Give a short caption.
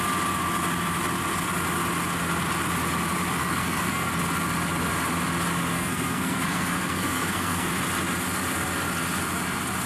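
Engines of rice-harvest machinery running steadily at work: a small tracked rice-transport carrier and a Kubota combine harvester cutting rice.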